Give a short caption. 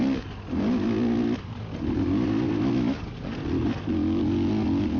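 Enduro dirt bike engine, heard from the rider's own bike, revving and dropping off again and again as the throttle is opened and closed over rough trail.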